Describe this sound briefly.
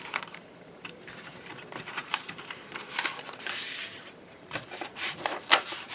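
The adhesive backing liner being peeled off a sticky-backed print-surface sheet as it is laid onto a 3D printer's heat bed: intermittent crackling and crinkling of the paper liner, with hands rubbing the sheet down.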